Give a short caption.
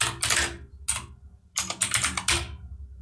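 Computer keyboard typing in rapid bursts of keystrokes.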